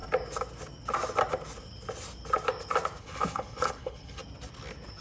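Plastic engine oil filler cap being screwed back onto the filler neck by hand: a run of short clicks and scrapes, the sharpest about a second in.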